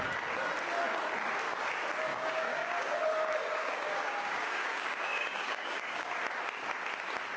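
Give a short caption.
Audience applauding steadily for the whole stretch, with scattered voices and calls mixed into the clapping.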